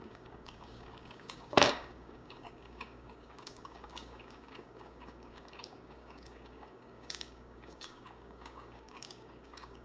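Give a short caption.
Close-miked chewing of broccoli and sautéed shrimp: soft wet mouth smacks and small crunches scattered throughout.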